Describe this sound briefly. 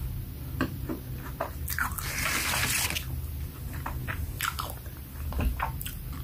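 Close-miked mouth sounds of biting and chewing a hard frozen red bean and taro ice cream bar: faint crunches and wet clicks.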